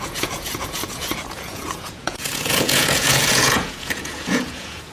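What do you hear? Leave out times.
Kitchen knife slicing through a bunch of garlic chives on a wooden cutting board.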